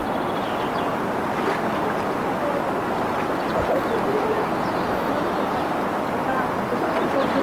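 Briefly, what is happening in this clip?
Steady rush of a shallow, rippling river flowing, with water moving around the legs of a group wading across it.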